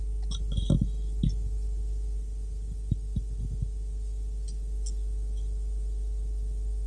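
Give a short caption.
Steady low electrical hum from the hall's sound system.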